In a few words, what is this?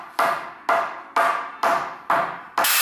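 power drill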